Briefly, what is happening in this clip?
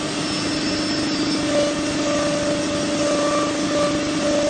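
UA48 tool-change CNC woodworking router running, its spindle and dust extraction giving a steady whine over a hiss.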